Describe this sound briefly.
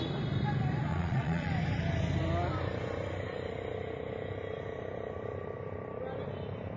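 Roadside traffic noise: vehicle and motorcycle engines running under scattered voices.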